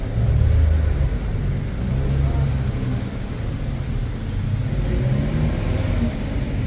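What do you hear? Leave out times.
Street traffic: car engines running as cars drive past, a steady low rumble.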